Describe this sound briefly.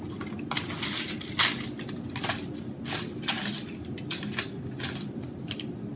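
A hand rummaging through paper slips in a small woven wooden basket: soft rustling and scattered light clicks, over a low steady hum.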